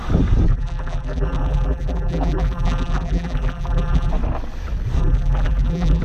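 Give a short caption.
Wind rushing over an action camera's microphone and knobby mountain-bike tyres running fast down a dirt forest trail, with steady rattling and knocks from the bike over bumps.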